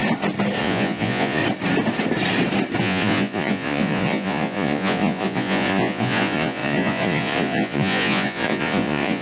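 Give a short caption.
Pakistan Express passenger coaches rolling past close alongside on the next track, a continuous clatter of wheels over rail joints and rattling carriages.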